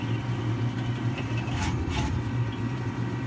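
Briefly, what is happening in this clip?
CNC lathe deep-drilling titanium under flood coolant.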